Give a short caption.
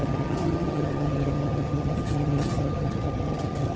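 Bus running along the road, heard from inside the cabin.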